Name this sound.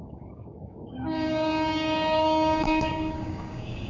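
train horn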